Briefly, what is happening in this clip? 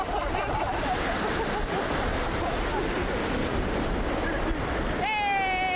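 Steady surf and wind on the microphone.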